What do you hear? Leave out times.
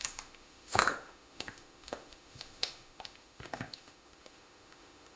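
Silicone spatula stirring softened cream cheese and butter in a glass bowl.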